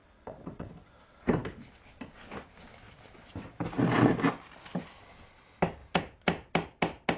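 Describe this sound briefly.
Hammer tapping a new outer CV joint onto the splined end of an ATV drive axle, driving it on until its circlip seats. A few irregular knocks and scrapes.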